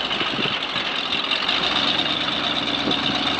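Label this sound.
truck engine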